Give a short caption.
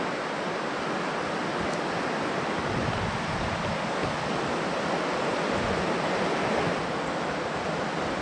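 Steady rain falling on a barn roof, heard from underneath as an even hiss.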